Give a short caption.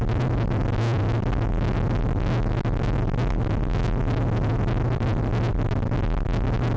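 A vehicle running down a rough dirt track, heard from a camera mounted on board: a steady low engine hum under constant rattling and knocks from the bumpy ground. It is very loud, close to the recording's maximum level throughout.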